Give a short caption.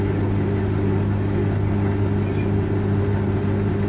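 Fisher & Paykel Washsmart WA8560G1 top-load washing machine running mid-cycle, its motor giving a steady hum under the churning of the load in the tub.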